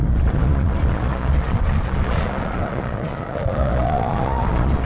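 Onboard sound of a dirt bike riding over a packed-dirt track: a steady rumble and rattle of tyres, chain and suspension with wind on the microphone, and a motor whine rising briefly about four seconds in.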